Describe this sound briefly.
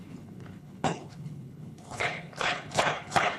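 Kitchen knife chopping shelled walnuts on a wooden cutting board.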